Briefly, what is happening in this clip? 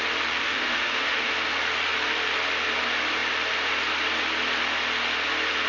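A steady machine whir with a hiss, unchanging throughout.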